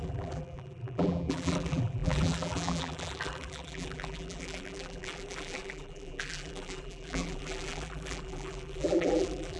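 Plastic wrapping crinkling and rustling as hands handle and unwrap toilet parts, with scattered light knocks and a louder burst of handling near the end.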